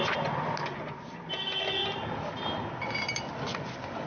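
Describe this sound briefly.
A motor vehicle passing close by.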